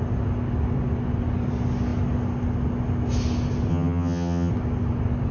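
Steady low hum and rumble inside a standing Munich U-Bahn car, likely its ventilation and on-board equipment running while it waits to depart. A short hiss of air breaks in about three seconds in.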